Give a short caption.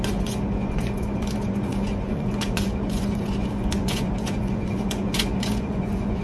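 A deck of tarot cards being shuffled by hand: a long run of light card flicks and snaps, irregularly spaced, over a steady low hum.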